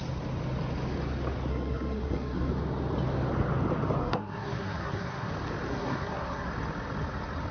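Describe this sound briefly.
Ford 6.7L Power Stroke V8 turbo diesel idling steadily.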